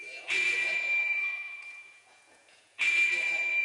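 Two loud vocal bursts into a handheld stage microphone, about half a second in and at three seconds, each carrying a steady high ring of PA feedback that fades over about a second and a half.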